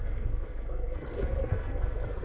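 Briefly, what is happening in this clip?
Seawater rushing and gurgling over an action camera dunked over the side of a moving fishing boat.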